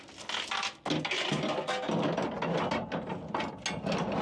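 Steel flatbed tie-down chain clinking and rattling, link against link, as it is handled and its hook is caught onto the chain, with a dense run of metallic clanks beginning about half a second in.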